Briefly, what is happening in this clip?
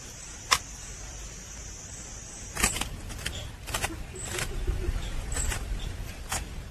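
Sharp knocks of a machete-type blade striking a whole husked coconut to crack its shell, in irregular runs of strikes. A steady high-pitched whine runs behind for much of it.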